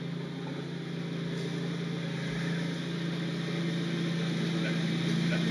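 Lawnmower engine running steadily, a constant hum that grows slightly louder toward the end.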